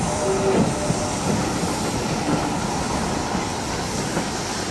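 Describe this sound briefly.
Steam-hauled passenger train running on curving track, heard from inside a coach: a steady rumble and clatter of wheels over the rails, with a brief wheel squeal on the curve.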